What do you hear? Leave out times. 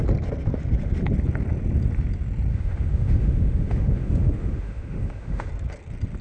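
2019 Marin Bobcat Trail 5 hardtail mountain bike riding down a dirt trail covered in dry leaves.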